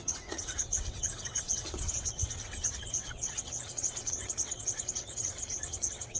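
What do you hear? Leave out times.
American robin nestlings chirping in the nest.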